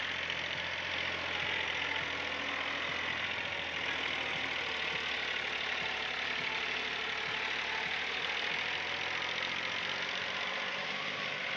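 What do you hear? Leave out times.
Massey Ferguson tractor's diesel engine running steadily under the load of a full trolley.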